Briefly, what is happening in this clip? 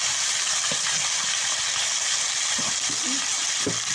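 Fish pieces sizzling in oil in a blackened iron wok: a steady hiss, with a few faint knocks.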